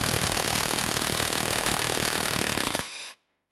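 Parkside PASSK 20 Li A1 cordless impact wrench hammering steadily on a wheel nut, stopping abruptly about two and a half seconds in.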